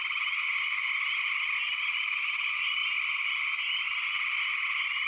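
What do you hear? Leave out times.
A dense chorus of many frogs calling at once: a steady wall of overlapping calls that never pauses.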